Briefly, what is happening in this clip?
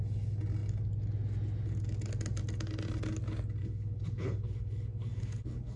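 Fingers rubbing and pressing a vinyl decal onto a chrome air cleaner lid, a soft scraping.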